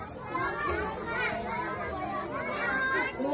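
A group of children's voices chattering and calling out over one another while playing.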